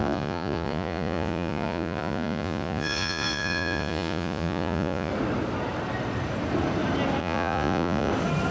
Poznnan, downtown, near Okraglak office building - evening tram activity
many trams cross their way at this intersection distributing denizens to all parts of the city. seems that they have quite a busy schedule as trams pass here continually. the squeal of wheels on the tracks and car rattle reverberates nicely off the old tenements.
Poznan, Poland, October 2014